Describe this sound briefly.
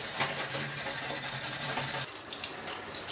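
A hand scrubbing a rusty steel axe head with powdered cleanser in a stainless steel sink.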